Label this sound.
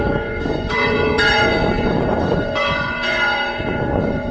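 church bells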